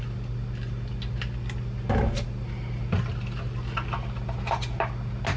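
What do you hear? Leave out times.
Cold brew coffee poured from a plastic bottle into a plastic cup.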